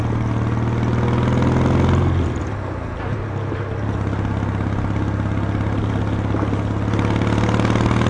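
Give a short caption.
Kawasaki W800's air-cooled parallel-twin engine and exhaust running while riding.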